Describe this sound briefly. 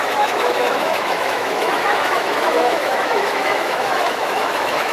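Battery-powered Plarail toy trains running along plastic track with a steady clatter, over the chatter of children and other voices.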